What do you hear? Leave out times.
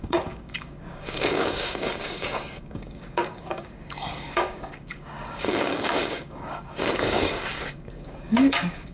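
Close-up eating sounds: a wooden spoon scraping leftover sauce off a plate, several long slurps as the plate is tipped to the mouth, and chewing with many small clicks and smacks in between.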